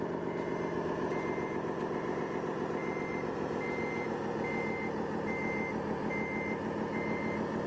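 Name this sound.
RC bulldozer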